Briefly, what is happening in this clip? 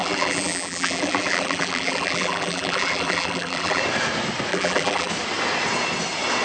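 A freight train hauled by an EF66-100 electric locomotive passing over a level crossing, with the crossing's warning bell ringing in a steady repeating pattern.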